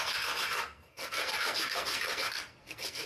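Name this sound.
sandpaper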